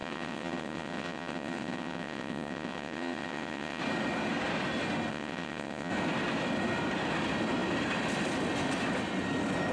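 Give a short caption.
Union Pacific grain train's covered hopper cars rolling through a grade crossing, with the crossing bells ringing steadily over the rolling noise.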